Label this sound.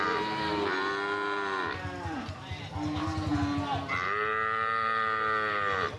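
calf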